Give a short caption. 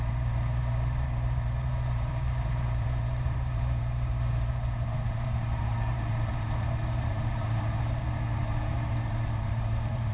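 Kymco Citycom S 300i scooter's single-cylinder engine running steadily at cruising speed on the open road, a constant low hum under an even rush of wind and road noise.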